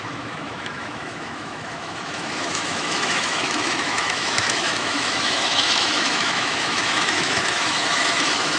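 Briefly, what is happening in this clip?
G-scale model train rolling along garden railway track, heard from the caboose: the wheels running on the metal rails, with a faint steady whine.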